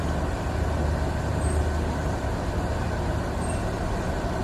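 Steady low mechanical rumble, like an engine running nearby, unchanging throughout, with faint short high blips about every two seconds.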